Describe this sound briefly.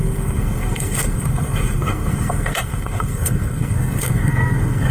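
Hands peeling the pith from a pomelo, with a few sharp clicks.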